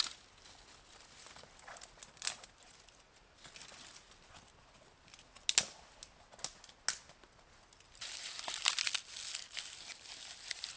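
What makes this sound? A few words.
twigs and bark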